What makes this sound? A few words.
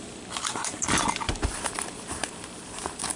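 box cutter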